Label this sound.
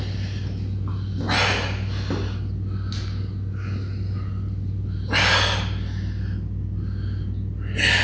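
breathing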